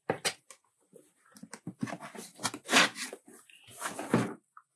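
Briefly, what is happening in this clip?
Cardboard shipping box being cut open: a knife slitting the packing tape and the box being turned over and shifted on a table, heard as irregular scraping and rustling strokes with a few bumps, in clusters separated by short pauses.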